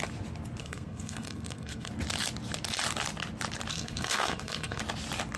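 Crinkling of a Panini Prizm baseball card pack's foil wrapper as it is torn open and the cards are slid out, a run of crackles with the loudest crinkle a little under four and a half seconds in.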